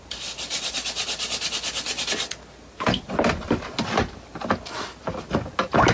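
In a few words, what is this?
scrubbing brush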